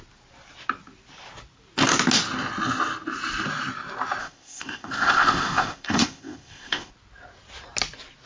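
Handling noise on a vintage Hoover Sensotronic cylinder vacuum cleaner: a sharp click about one and a half seconds in, then a couple of seconds of rustling and scraping, a second shorter burst, and a few scattered clicks. The motor is not running.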